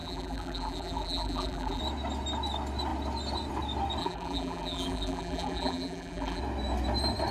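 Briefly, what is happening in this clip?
Shantui crawler bulldozer's diesel engine running under load as it pushes sand, with a high, on-and-off squeal from its steel tracks.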